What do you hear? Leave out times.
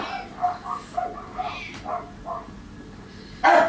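Small dog barking: three pairs of loud, high, sharp barks.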